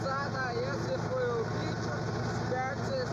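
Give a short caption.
John Deere tractor's diesel engine running steadily while pulling a corn planter, first heard from the driver's seat.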